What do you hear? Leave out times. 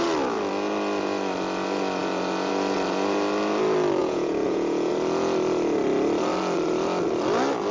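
Miniature inline four-cylinder model engine running while its throttle is worked by hand.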